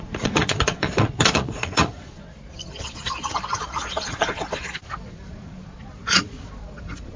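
Aluminium Bialetti moka pot being handled: several light metal clinks as it is taken apart, then water pouring into its base for about two seconds. One sharp knock comes near the end.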